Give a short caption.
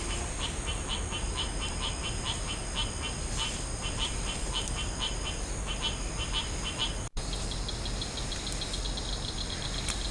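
Night insects calling.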